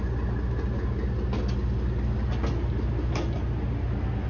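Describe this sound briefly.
High-speed passenger ferry's engines running at the dock, a loud steady low rumble.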